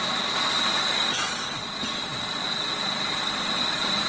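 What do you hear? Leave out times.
WARCO lathe running with a milling cutter in the chuck cutting a tenon on a metal tool-post block: a steady machining noise with a constant high whine.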